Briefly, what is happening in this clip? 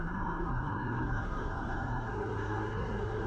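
A restrictor-class dirt track sprint car's engine heard from inside the cockpit.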